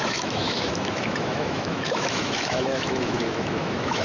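Shallow pond water splashing and sloshing as hands grope through it, in a few irregular splashes over a low steady lapping.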